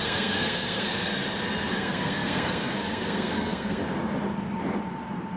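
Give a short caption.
Electric limited express train passing at speed.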